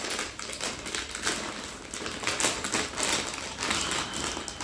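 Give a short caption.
A plastic bag full of cardboard jigsaw puzzle pieces crinkling faintly as it is pulled open and handled.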